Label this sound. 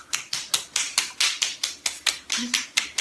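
face slapping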